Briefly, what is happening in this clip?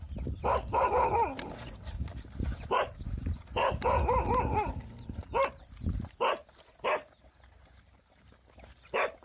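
Several dogs barking and yipping in short, separate bursts.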